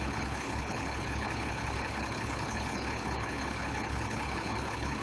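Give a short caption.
The Cummins ISC 8.3-litre inline-six turbo diesel of a Freightliner FLD dump truck idles steadily with an even low pulse.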